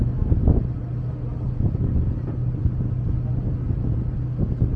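A boat's engine running with a steady low hum, with wind buffeting the microphone in uneven gusts.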